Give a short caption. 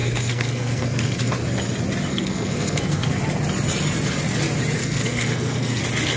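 Child-size metal shopping cart rolling over a smooth store floor on its small wheels, over a steady low hum.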